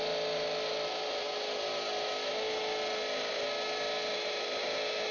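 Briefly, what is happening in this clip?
Milwaukee Fuel cordless hammer drill running in hammer mode on speed two, boring a half-inch hole into a concrete block with a masonry bit.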